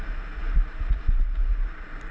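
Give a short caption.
Wind buffeting the camera microphone in uneven gusts while riding fast down a dirt singletrack, with rolling tyre noise and a few brief knocks from bumps in the trail.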